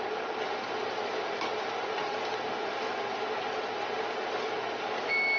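Pot of pasta boiling in broth, a steady bubbling hiss, with a few light clicks of a silicone spatula as it is stirred. Near the end the electric range's timer goes off: one steady high beep about a second long, signalling the cooking time is up.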